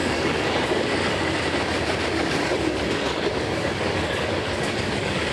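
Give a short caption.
Freight cars of a mixed freight train (tank cars, boxcars and covered hoppers) rolling past on steel rails: a steady, unbroken rolling noise of wheels on track with faint repeated clicks.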